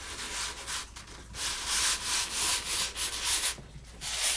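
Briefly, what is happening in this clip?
A hand-held sanding pad rubbed lightly back and forth over a canvas primed with dried gesso, giving a scratchy hiss with each stroke.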